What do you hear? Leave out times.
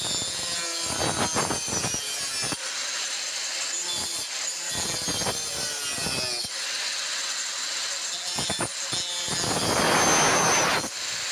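Angle grinder running with a steady high whine, its disc cutting through thin plywood in a series of rasping passes.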